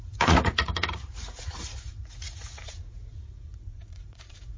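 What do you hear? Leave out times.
Rustling, crinkling and scraping of corrugated cardboard paper rolls and rope being handled and threaded together on a table.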